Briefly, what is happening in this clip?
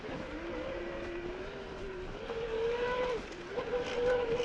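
Electric mountain bike's motor whining under pedal assist, its pitch wavering up and down with the pedalling.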